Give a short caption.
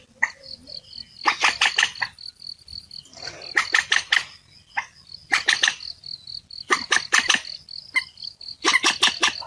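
Common moorhen (Gallinula chloropus) giving its harsh fighting call.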